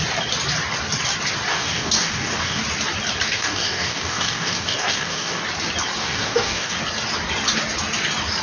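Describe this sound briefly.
Steady moderate rain falling on foliage and roofs.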